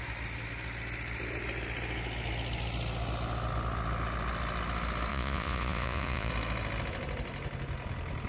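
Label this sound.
tractor engine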